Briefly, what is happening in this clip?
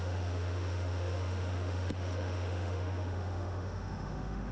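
Tractor diesel engine running steadily under load while pulling a grass mower, heard close to its upright exhaust stack as a loud, deep drone.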